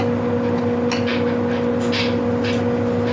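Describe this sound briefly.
Irregular light ticks and clicks over a steady low hum.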